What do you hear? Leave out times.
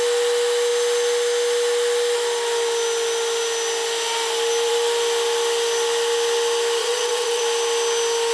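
Compact router running at high speed with a steady high whine while its bit cuts a radius into a wooden block; the pitch dips slightly a few times as it cuts.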